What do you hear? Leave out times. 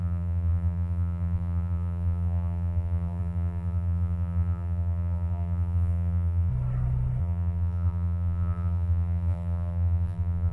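Saga 27AC motorboat's engine running at a steady speed: a constant low drone that does not change in pitch or level.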